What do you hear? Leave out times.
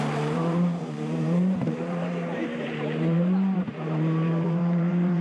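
Rally car engine at high revs as the car slides along a muddy gravel stage.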